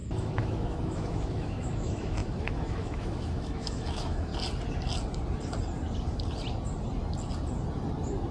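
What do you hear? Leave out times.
Outdoor park ambience.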